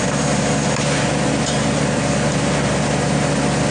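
A few light metallic clicks of a hand tool against a clamp pad of a split-frame pipe beveling machine while it is clamped down onto the pipe, the sharpest about a second in and near the end, over a steady background hum.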